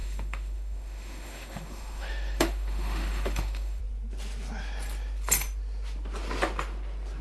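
A few scattered clicks and knocks of tools and plastic parts being handled and set down on a workbench, over a steady low hum.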